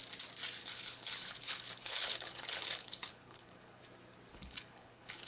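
Foil trading-card pack wrapper crinkling while cards are handled: a busy stretch of rustling and crackling that eases off about two and a half seconds in and picks up again near the end.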